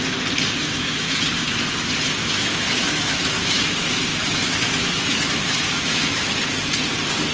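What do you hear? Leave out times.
N-scale model trains running on the layout's track: a steady hiss of small wheels rolling on rails, with a faint low hum at times.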